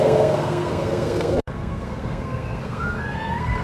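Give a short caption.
Ford Mustang's engine revving as it drives past.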